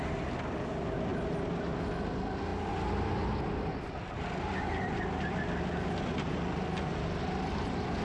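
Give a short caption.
Rental kart engine heard from onboard at racing speed, its pitch climbing along the straights and dropping briefly several times as the driver lifts for corners.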